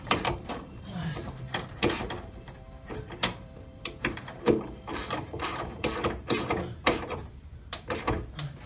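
Irregular metal clicks and light knocks as the mounting bolts are worked through the firewall to hold a VW Super Beetle's brake master cylinder.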